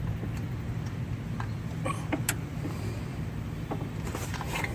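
A few faint, sharp metallic clicks as a headlight bulb's spring-wire retaining clip is pressed and worked by hand, over a steady low hum.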